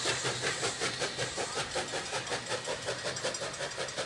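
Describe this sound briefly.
Steam locomotive #40 chuffing in a fast, even beat as it pulls its passenger train past and away, growing fainter.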